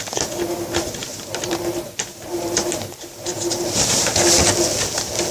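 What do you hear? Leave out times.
Cloth rustling and scraping right against the microphone in short irregular bursts.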